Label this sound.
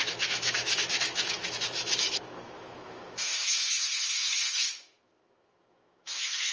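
hand sanding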